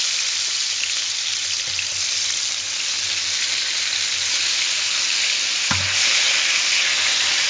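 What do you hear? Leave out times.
Two ribeye steaks sizzling in melting herb butter in a frying pan, a steady high hiss.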